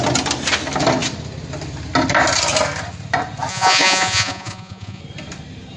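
Metal snake tongs and a hook scraping and clattering against splintered wood and the floor, in four loud irregular bursts that die down near the end.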